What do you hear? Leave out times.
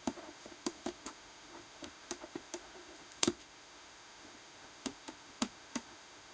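Scissors snipping the fastenings that hold a plush toy inside its hard plastic housing: an irregular run of sharp clicks and knocks of the blades against the plastic.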